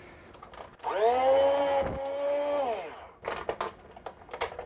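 Electric rotary food slicer's motor whining up to speed about a second in, running steadily for under two seconds as its blade cuts the end off a potato, then switched off and winding down in pitch. A few clicks and knocks follow as the potato is handled on the slicer.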